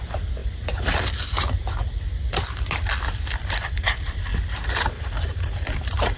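Kraft paper envelope and journal pages rustling and crinkling under the hands, with scattered light taps and scrapes as a scrap of lace is pushed into the envelope pocket.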